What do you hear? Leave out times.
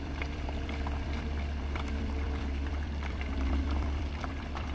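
Caterpillar 140M motor grader's diesel engine running under load, its pitch rising and falling as it works, with many scattered sharp clicks over it.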